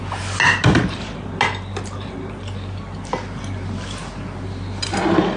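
Glasses and tableware clinking and knocking on a table: several short, sharp clinks, the loudest about half a second in.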